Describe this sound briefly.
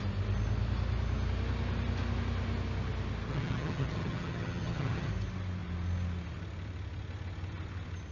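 Pickup truck engine running at low speed while backing a livestock trailer.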